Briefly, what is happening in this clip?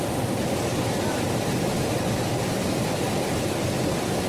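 Steady rushing of a shallow rocky mountain stream tumbling over boulders in small cascades.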